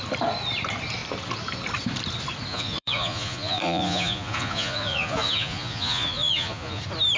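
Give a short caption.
Chickens clucking, with many short high peeps that fall in pitch, over the scrape of peelers on carrots in a basin of water.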